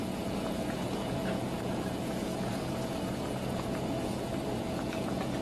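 Kimchi soup simmering in a hotpot, with soft bubbling and scattered faint pops of bursting bubbles, over a steady hum.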